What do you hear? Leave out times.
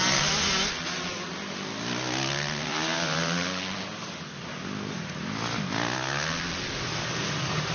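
Vintage motocross bikes' engines revving hard as they race through a dirt-track corner, several bikes in turn, each rising in pitch through the gears and dropping back on the shifts.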